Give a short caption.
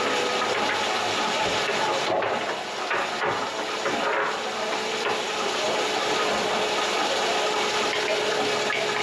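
Water running steadily through a kitchen sink drain.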